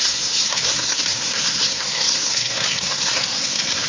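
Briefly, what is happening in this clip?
Chicken skins deep-frying in hot oil.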